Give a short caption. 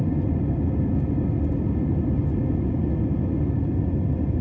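Steady rumble of jet engine and airflow noise heard inside an Airbus airliner's cabin after takeoff.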